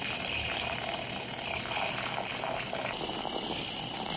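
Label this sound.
milk frother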